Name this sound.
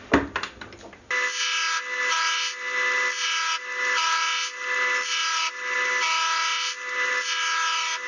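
metal lathe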